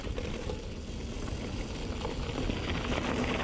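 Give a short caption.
Steady rush of wind and tyre rumble while a mountain bike is ridden along a trail, heard through a chest-mounted action camera's microphone, swelling and easing irregularly with speed.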